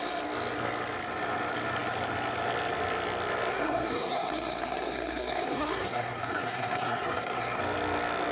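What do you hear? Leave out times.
A short sharp hit.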